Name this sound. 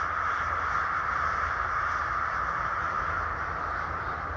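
crow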